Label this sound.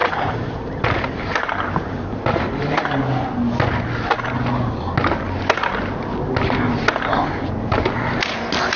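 pogo stick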